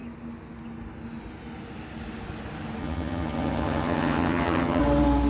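A large truck passing close by on a highway: its road and engine noise builds up steadily and peaks about five seconds in as it goes past.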